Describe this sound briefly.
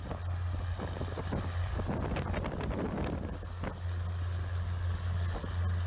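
John Deere 9400 four-wheel-drive tractor's diesel engine running steadily under load as it pulls a heavy harrow past, a deep constant drone.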